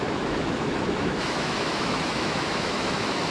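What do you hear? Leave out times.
Mountain stream water rushing, a steady, even noise.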